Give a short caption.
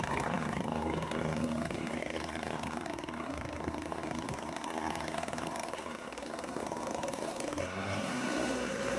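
Gasoline chainsaw running.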